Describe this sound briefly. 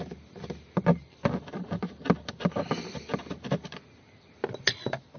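A screwdriver turning out the screws of a plastic steering-column shroud.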